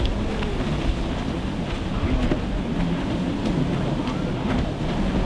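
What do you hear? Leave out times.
Stand-up jet ski engine running hard, its pitch wavering up and down, under heavy wind noise on the microphone and the wash of surf.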